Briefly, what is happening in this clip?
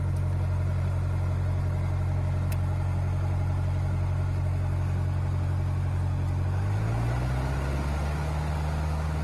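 Single-engine light plane's piston engine and propeller heard from inside the cockpit, running steadily at low power.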